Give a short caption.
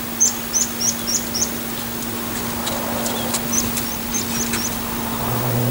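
A small bird chirping faintly outdoors.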